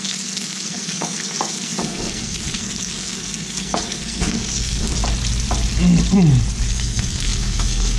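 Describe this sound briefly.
Chorizo and beans frying and sizzling steadily on a Blackstone steel flat-top griddle, with scattered knocks and scrapes of a metal masher pressing the food against the plate.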